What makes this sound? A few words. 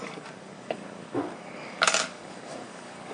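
power tool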